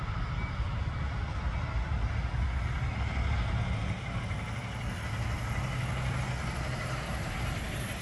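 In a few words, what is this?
semi truck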